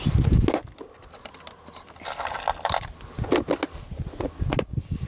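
Scattered clicks, taps and knocks of hands handling a clear plastic Plano tackle box, with a denser clatter in the first second.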